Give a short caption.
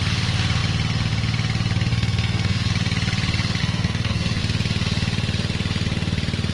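Walk-behind gas power trowel running steadily with a float pan on the first pass over a fresh concrete slab, floating the surface.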